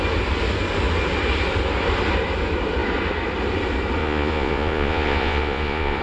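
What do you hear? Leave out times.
An Airbus A320-214's twin CFM56 turbofan engines at takeoff thrust on the takeoff roll: a steady rumble with a whine on top. The sound fades gradually as the airliner moves away down the runway.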